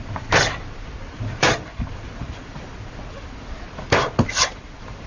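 A few short, sharp slaps from a boy's bare-handed and barefoot punches and kicks during shadowboxing on a mat: one loud crack about one and a half seconds in and a quick run of three just past four seconds.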